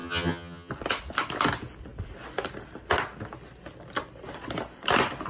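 Irregular plastic clicks and knocks as a toy gel blaster and its parts are lifted and shifted in their moulded plastic packaging tray. The loudest knocks come about three seconds in and again near the end.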